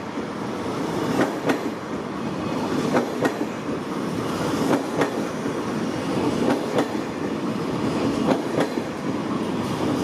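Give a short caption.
Double-deck TGV high-speed train rolling past along the platform.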